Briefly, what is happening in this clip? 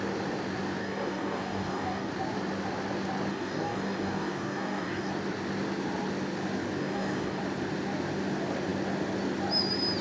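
Animal-shelter kennel ambience: a steady hum under a constant background din of other dogs.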